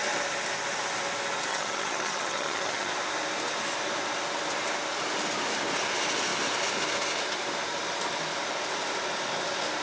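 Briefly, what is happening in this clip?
A road tourist train's engine running steadily, with the rolling noise of its carriages, heard from aboard an open carriage as it moves.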